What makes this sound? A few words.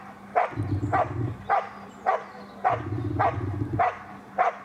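dog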